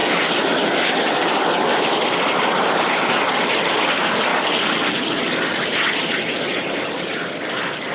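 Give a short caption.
Fighter jets, F/A-18 Hornets among them, taxiing at low power with their jet engines running loudly and steadily.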